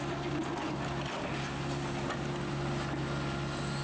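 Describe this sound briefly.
Volvo mini excavator's diesel engine running steadily under working load, with a few bursts of clattering and scraping as soil and rubble are scooped up and dumped from the bucket into a steel dump-truck bed.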